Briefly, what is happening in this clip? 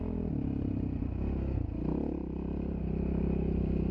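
Dirt bike engine running under load, its pitch rising and falling with the throttle.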